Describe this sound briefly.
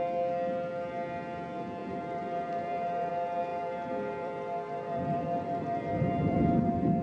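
Steady rain and rolling thunder in a thunderstorm.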